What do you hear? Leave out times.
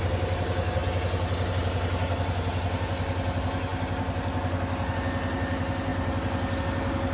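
EMD GP38-2 diesel-electric locomotive's 16-cylinder two-stroke EMD 645 engine running with a steady low drone while moving slowly with a string of covered hopper cars.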